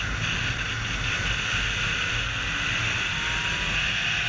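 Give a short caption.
Heavy wind noise buffeting a helmet-mounted camera at speed on a sport motorcycle, with the bike's engine running underneath.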